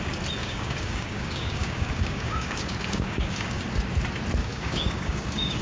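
Rain falling, with scattered drops tapping close by, a few of them louder thumps. A few faint, brief high chirps sound now and then.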